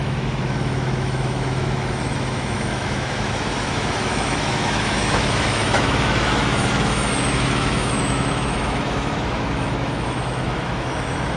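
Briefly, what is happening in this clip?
Semi-trucks' diesel engines idling, a steady low drone with a wash of noise over it.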